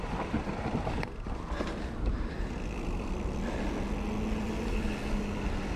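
Mountain bike rolling fast down a paved road: wind rushing over the camera microphone and the wheels on the asphalt, with a sharp click of the bike about one and a half seconds in and a steady hum from the wheels in the second half.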